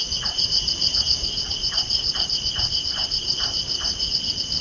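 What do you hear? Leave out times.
A steady chorus of insects trilling at two high pitches, with faint light clicks underneath.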